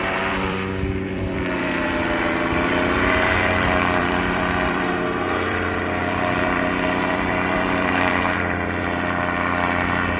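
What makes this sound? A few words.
paramotor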